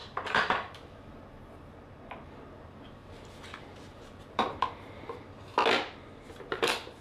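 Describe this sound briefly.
Scattered clicks, knocks and clinks of hard metal and plastic parts being handled as a studio flash is fitted and screwed onto a light stand.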